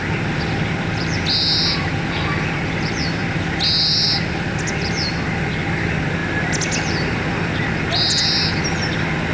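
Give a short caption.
Oriental greenfinch singing.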